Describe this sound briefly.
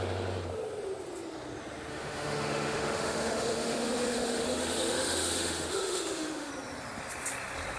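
Classic diesel race trucks running hard on a circuit, engine pitch dropping as each one passes, and growing louder again as another comes through.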